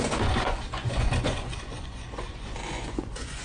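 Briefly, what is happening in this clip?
Paper stickers being peeled from their backing sheet and handled.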